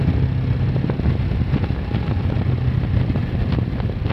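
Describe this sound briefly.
Kawasaki ER-6n's 649 cc parallel-twin engine running as the motorcycle is ridden along, heard from a phone mounted on the bike.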